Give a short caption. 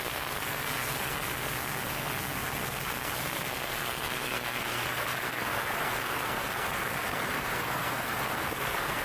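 Tarot 680 Pro hexacopter's six electric motors and propellers in flight.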